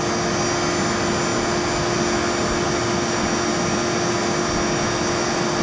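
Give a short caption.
Two Daikin E-series inverter air-conditioner outdoor units running side by side with their casings removed, propeller fans turning.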